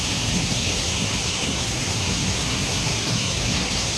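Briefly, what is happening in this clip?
Waterfall pouring steadily: a constant, loud rush of falling water.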